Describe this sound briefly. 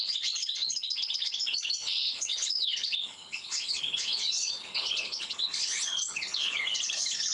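Finches singing: a continuous, fast stream of high twittering chirps and trills, with only brief pauses.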